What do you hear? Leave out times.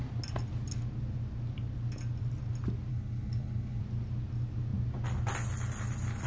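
Kittens playing with toys: scattered light metallic clinks and rattles from a pompom toy on a metal spring.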